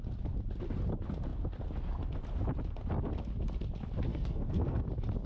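Wind rushing over the microphone of a rider's camera on a horse moving fast, with the horse's hoofbeats on the soft, muddy track heard as irregular thuds under the wind.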